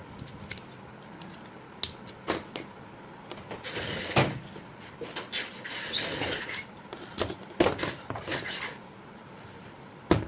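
Handling and tool noise from work on a car alternator rotor: irregular clicks, scrapes and knocks of metal parts and tools against the rotor and a wooden bench, with a few sharper knocks in the second half.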